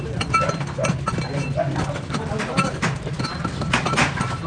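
Coconut milk simmering in a wok around banana halves, with scattered bubbling pops and sharp crackles and two louder pops near the end.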